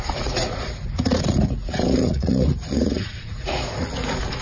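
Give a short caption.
Gloved hands handling a pair of suede and ripstop sneakers and their card hang tag.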